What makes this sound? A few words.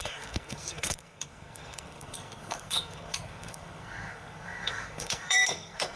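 wrench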